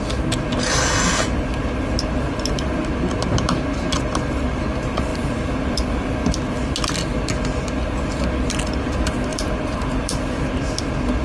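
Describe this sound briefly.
Irregular small clicks and ticks of a precision screwdriver working tiny screws and metal brackets inside an iPhone.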